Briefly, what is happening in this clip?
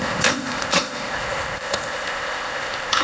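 Hammer driving fencing staples into a wooden fence post to hold barbed wire.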